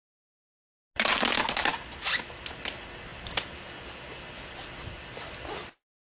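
Thin plastic water bottle crackling as it is gripped and squeezed: a dense burst of sharp crinkles, then a few single clicks and a faint background, cut off abruptly.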